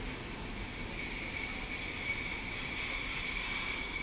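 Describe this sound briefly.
A PKP Intercity Pendolino (ED250) high-speed train pulling out of the station, its wheels giving a steady high-pitched squeal over the rumble of the train.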